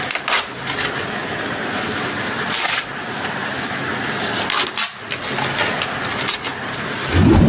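Corrugated cardboard shipping box being opened by hand: flaps pulled back and rubbing, with scattered crackles and sharp clicks over a steady hiss, and a heavier dull thump near the end.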